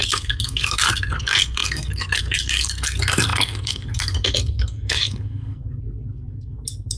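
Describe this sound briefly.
Clear plastic bag crinkling and rustling as hands open it and pull an item out.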